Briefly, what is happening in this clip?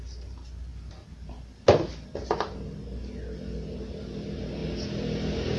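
Hand tools clicking and tapping against a TV's circuit board and chassis.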